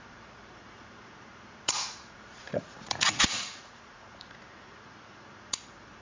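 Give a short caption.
Norinco 1911A1 .45 ACP pistol worked by hand with an empty chamber: the slide being cycled and the hammer dry-fired, a series of sharp metallic clicks and clacks.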